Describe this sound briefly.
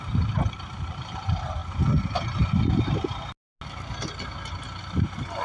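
Wind buffeting the microphone in irregular low gusts, over the faint steady running of an ACE hydra mobile crane's diesel engine.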